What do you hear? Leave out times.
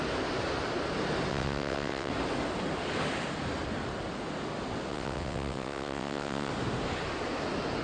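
Ocean surf breaking against a rocky lava shoreline and washing back over the rocks, with wind buffeting the microphone.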